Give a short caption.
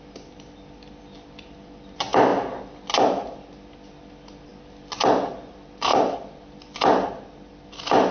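Kitchen knife cutting onion and tapping down on a cutting board. The cuts come in separate strokes.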